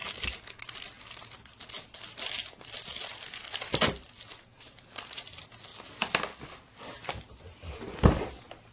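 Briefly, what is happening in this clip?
Clear plastic bag crinkling and rustling as it is handled and pulled open, with a few sharp knocks from items bumping on the tabletop.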